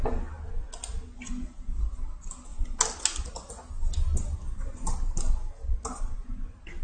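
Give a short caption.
Scattered clicks and taps from a computer mouse and keyboard over a low rumble.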